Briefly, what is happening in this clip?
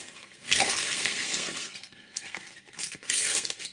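A paper sticker packet crinkled and torn open, in several rustling bursts.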